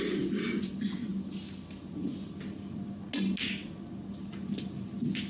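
Snooker balls clicking as a shot is played: the cue tip strikes the cue ball and it knocks into a red. A few sharp clicks stand out, the loudest about three seconds in, over a quiet hush.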